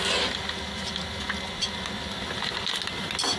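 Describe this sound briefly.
Steady electrical hum with several fixed tones.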